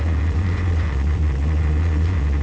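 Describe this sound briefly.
Shelby Mustang GT350R's engine idling with a steady low drone, heard from inside the cabin while the car stands still.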